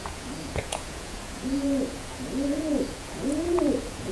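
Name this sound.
pigeon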